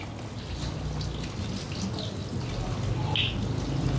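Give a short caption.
Water spraying from a handheld shower head onto hair and running into a shampoo basin, with irregular small splashes and drips.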